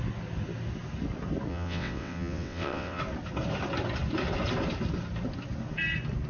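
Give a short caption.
Hitachi Zaxis 470R excavator's diesel engine running steadily under load.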